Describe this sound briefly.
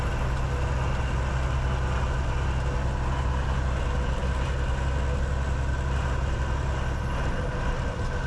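Semi truck's engine and road noise while driving: a steady low drone that stays even throughout, with faint steady tones above it.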